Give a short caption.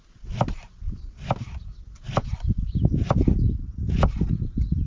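Kitchen knife chopping eggplant on a thick wooden log-slice chopping board.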